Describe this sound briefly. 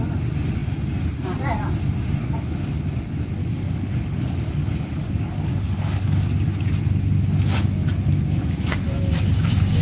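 A steady low rumble throughout.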